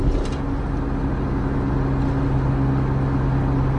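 Vehicle engine and road noise heard from inside a moving vehicle: a steady low drone with a constant hum, and a low bump right at the start.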